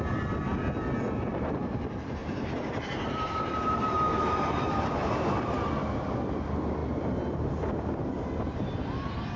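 Big Thunder Mountain mine-train roller coaster running on its track: a steady rumble, with a thin high wheel squeal coming and going about three to five seconds in.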